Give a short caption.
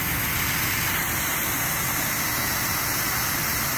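Steady loud rushing noise from a running machine such as a blower.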